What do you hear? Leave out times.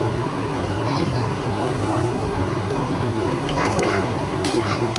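Indistinct background chatter of people, including children's voices, over a steady low hum.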